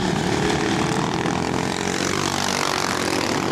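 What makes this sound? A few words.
go-kart engine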